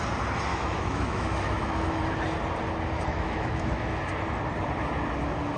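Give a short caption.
Jet engines of a Boeing 767 airliner running at low power as it rolls along the runway just after landing.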